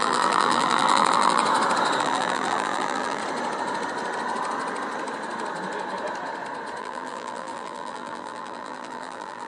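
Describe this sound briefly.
G-scale model trains running on garden railroad track, their wheels rattling and clicking over the rails.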